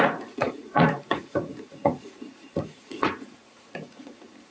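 Plastic housing of a Keurig K90 coffee maker knocking and clicking as hands grip and shift it on a countertop: about ten irregular knocks, the loudest about a second in and just after three seconds.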